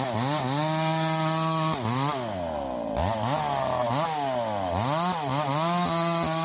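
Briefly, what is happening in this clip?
Chainsaw sawing through a felled log to cut firewood lengths, held at a steady high pitch at full throttle under load. A few times the revs fall away and climb back up between cuts.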